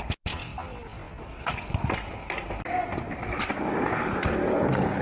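Stunt scooter's hard wheels rolling over skatepark concrete, with a string of sharp clacks from the deck and wheels striking the ground. The rolling grows louder about four seconds in as the scooter passes close.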